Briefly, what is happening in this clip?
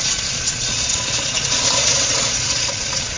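Egg-dipped bread slices sizzling in hot oil in a wok, with occasional knocks and scrapes of a spatula against the pan as the slices are turned.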